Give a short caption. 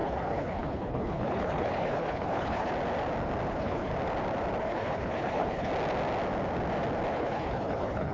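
Motorcycle riding along a road: loud, steady rush of wind and engine noise that keeps the same pace throughout.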